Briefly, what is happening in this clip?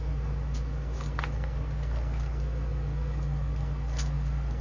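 Soft rustling and scattered faint crackles of a flexible silicone mold being peeled away from a freshly cast, still-soft resin piece onto parchment paper, over a steady low hum.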